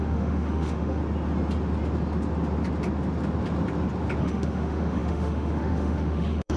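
Steady cabin noise of an Airbus A321 in flight: a constant airflow rush over a low engine drone, with a few faint clicks. The sound drops out for an instant near the end.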